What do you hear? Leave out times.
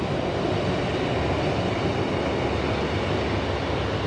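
Class 156 Sprinter diesel multiple unit passing.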